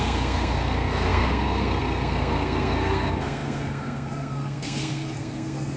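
Scania truck's diesel engine idling, a steady low drone whose deepest rumble drops away about three and a half seconds in. A brief hiss comes near five seconds.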